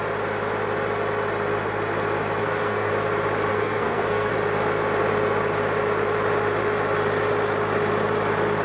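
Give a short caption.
Farm tractor's diesel engine running steadily under load as it drags a tined cultivator through a waterlogged paddy field, growing gradually louder as it approaches.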